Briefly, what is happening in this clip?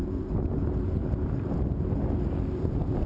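Electric bike motor humming steadily under throttle on a climb, over heavy wind rumble on the microphone.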